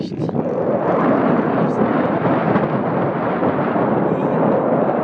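Wind buffeting a phone's microphone: a loud, steady rushing rumble.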